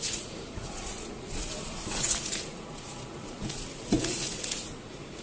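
A hand mashing and kneading boiled potato with crumbled dry-roasted neem leaves on a steel plate: faint, irregular squishing and rustling, with a light click against the plate about three and a half seconds in.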